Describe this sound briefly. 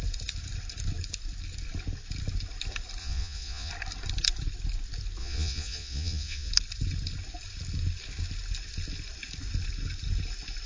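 Water sloshing and gurgling, heard muffled from underwater by the camera, with a steady low rumble and a few faint clicks.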